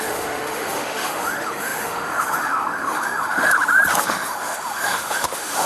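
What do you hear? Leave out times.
Police sirens, several overlapping, sweeping up and down in pitch over and over. The rustle and knocks of a body-worn camera on a moving officer run underneath.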